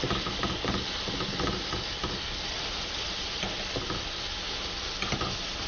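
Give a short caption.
Shiitake mushrooms sizzling as they simmer in a skillet of soy sauce and water, with faint clicks and scrapes as two forks turn them over in the nonstick pan.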